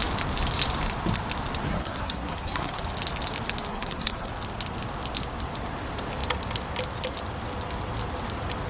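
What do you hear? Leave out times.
Hot pasta water pouring from a pot through a small mesh strainer and splashing onto asphalt: a steady stream with many small spatters.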